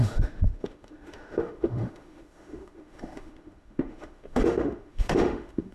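Plastic bumper trim pieces being handled and pushed into place: irregular knocks and clicks, with two louder scraping rustles a little past the middle.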